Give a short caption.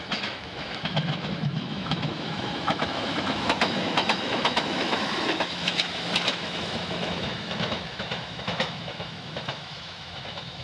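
Fukui Railway 770-series and 880-series articulated trams passing on the line, the wheels clicking sharply over the rail joints.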